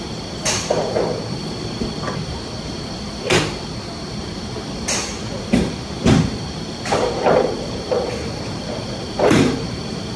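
Pitching wedge striking a golf ball off a range mat: one sharp, loud click about nine and a half seconds in. Several softer knocks and clicks come before it.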